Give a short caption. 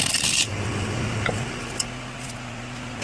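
Gouge cutting a spinning spalted gumbo limbo bowl blank on a wood lathe: shavings tear off in repeated passes over the steady hum of the lathe motor.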